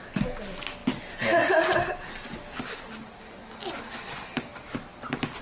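Dangling legs kicking and twitching, giving scattered knocks and scuffs against the wall and floor, with a short wordless vocal sound about a second in.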